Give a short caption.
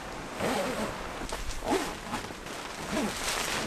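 Gusty wind rumbling on the microphone, with repeated rustling and flapping of tent fabric as the tent is pitched.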